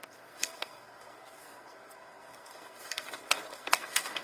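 Paper instruction sheet being unfolded and handled: a couple of soft crackles about half a second in, then a flurry of sharp paper crinkles through the second half.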